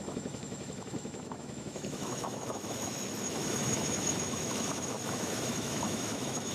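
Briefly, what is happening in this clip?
Boeing CH-47 Chinook tandem-rotor helicopters: fast rotor chop with the twin turboshaft engines running, as the helicopters hover in and set down.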